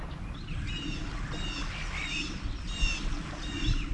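A small songbird giving a series of short, bright chirps, about two a second, over a low background rumble.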